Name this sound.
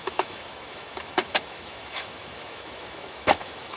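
utensils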